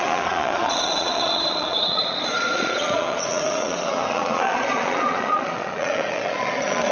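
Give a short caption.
Handball game in a large indoor hall: players and benches shouting across the court over the ball bouncing on the floor.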